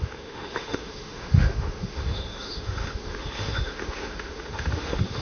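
Footsteps through dry grass and rice stubble, irregular, with a couple of heavier steps about one and a half seconds in and near the end.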